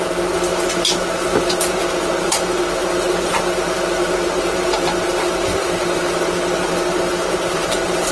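Steady mechanical hum with several fixed tones, broken by a few scattered sharp clicks.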